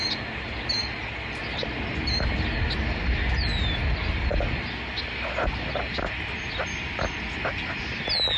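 Outdoor ambience with small birds chirping, including two falling whistled calls. A low rumble swells for a couple of seconds from about two seconds in, and faint clicks are scattered through the second half.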